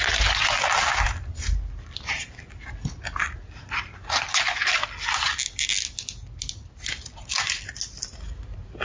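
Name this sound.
plastic sheet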